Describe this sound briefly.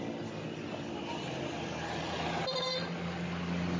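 Road traffic: a motor vehicle passes close by.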